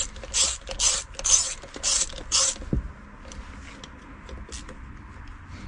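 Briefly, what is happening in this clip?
Hand socket ratchet clicking in quick back-and-forth strokes as the crankcase bolts of a Honda AF05 50cc two-stroke scooter engine are snugged down. Two runs of clicking.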